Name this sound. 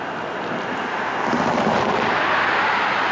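train horn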